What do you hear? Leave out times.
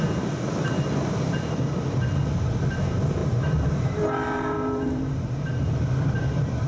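South Shore Line electric passenger train's horn sounding three blasts in quick succession, the third the longest.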